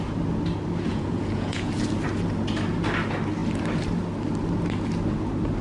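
Toenail nippers cutting a thick, fungus-infected toenail: two sharp snips about three seconds apart, with faint scratchy sounds between.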